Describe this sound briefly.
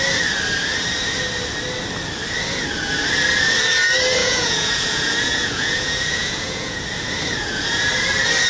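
Micro FPV drone's motors and propellers whining, the pitch wavering up and down with the throttle, with a handful of brief louder surges. Picked up by the drone's own onboard microphone over a constant hiss.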